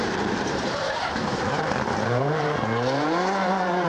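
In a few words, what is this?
rally car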